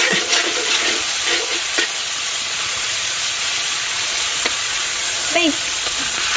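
Sliced shallots, green onion and garlic sizzling in hot oil in a metal pan, with a metal spoon scraping and clicking against the pan as it stirs them. A short squeak about five and a half seconds in.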